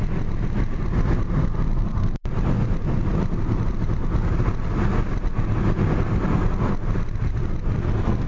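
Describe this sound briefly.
Steady road and engine noise of a car driving, heard from inside the cabin.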